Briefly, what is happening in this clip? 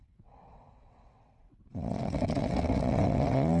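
A sleeping dog snoring: two long, loud snores with a quiet breath between them.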